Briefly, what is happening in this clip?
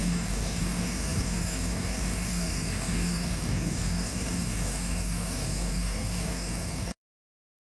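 1987 Volvo Penta AQ211A four-cylinder marine engine idling steadily at minimum rpm, warmed up with its electric choke fully open.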